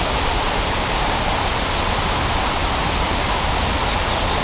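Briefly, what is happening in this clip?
Steady rushing outdoor noise.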